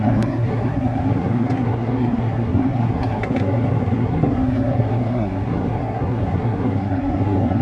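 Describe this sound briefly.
Farm machinery harvesting corn, heard from inside a cab as a steady low engine drone with a faint whine.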